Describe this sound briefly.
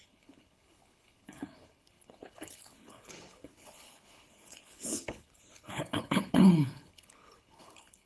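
A person chewing rice, with soft wet mouth clicks and smacks, eaten by hand.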